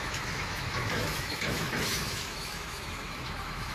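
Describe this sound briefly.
Diesel engines of a Volvo EW145B wheeled excavator and a Doosan DX140 excavator running steadily as they dig, joined by a tractor pulling a trolley that drives up close.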